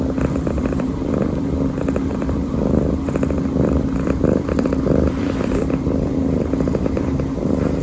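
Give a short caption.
Brown tabby cat purring steadily with a fast, low, continuous rumble: a contented, happy purr.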